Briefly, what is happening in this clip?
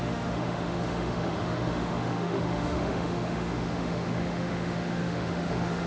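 Steady indoor shopping-mall ambience: a constant low hum under a broad wash of background noise.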